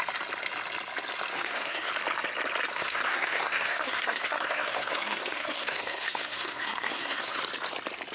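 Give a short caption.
Water pouring steadily from the open end of a PVC pipe and splashing into a shallow puddle: the continuous outflow of a siphon system drawing water from a river.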